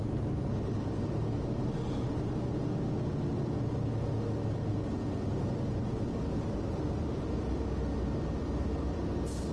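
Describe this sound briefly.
Cummins ISC inline-six diesel of a 2002 Blue Bird 40-ft transit bus running under way, heard from inside the passenger cabin as a steady drone with road noise.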